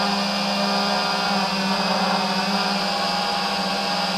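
FPV quadcopter's electric motors and propellers whirring steadily, a buzzing whine that holds one pitch.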